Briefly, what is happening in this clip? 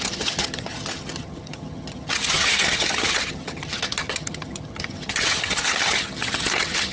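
Clear plastic bag of round diamond painting drills being handled, crinkling with many small clicks of the drills shifting against each other.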